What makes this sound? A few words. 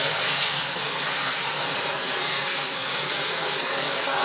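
jet engine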